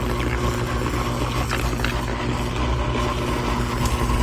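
A live TV cable converter circuit board sitting in salt water gives a steady low electrical hum with a faint fizzing hiss and a few small ticks, as current leaks through the water around its wiring and transformer.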